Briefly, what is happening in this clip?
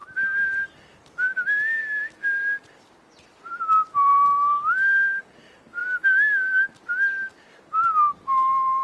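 A person whistling a tune.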